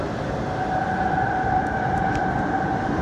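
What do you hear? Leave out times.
MTR Island Line M-Train running with a steady rumble.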